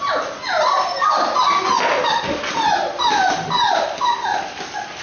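Five-week-old Braque Français puppies whining: a string of short, high whines, each falling in pitch, about three a second, loudest in the first half.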